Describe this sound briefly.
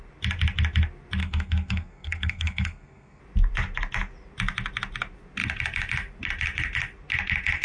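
Typing on a JerPlanet J1800 mechanical keyboard with lubed and filmed Cherry Hyperglide Black linear switches, PBT keycaps and a foam-filled case: a steady stream of keystrokes.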